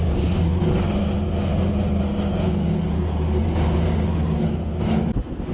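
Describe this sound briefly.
Kubota skid-steer loader's diesel engine running steadily, its pitch rising and falling as it works lifting hay bales, with a few knocks.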